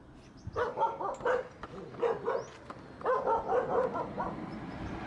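Short, pitched cries or calls, repeated in several quick bunches.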